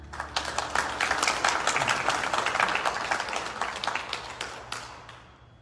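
Audience applauding. The clapping starts about half a second in and dies away near the end.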